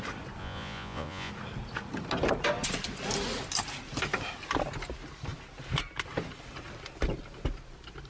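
Inside a first-gen Toyota Tacoma's cab: scattered clicks and knocks from keys, dash controls and the manual gear lever being shifted, over a steady low hum of the truck's engine idling.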